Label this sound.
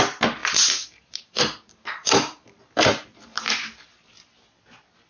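slime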